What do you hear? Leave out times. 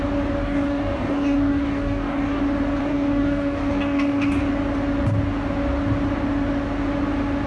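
Ratchet strap being cranked tight.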